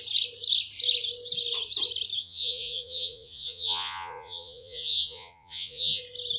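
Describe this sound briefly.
Birds chirping rapidly and continuously, with a lower steady note repeating in short stretches underneath.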